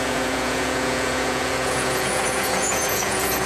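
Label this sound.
excavator engine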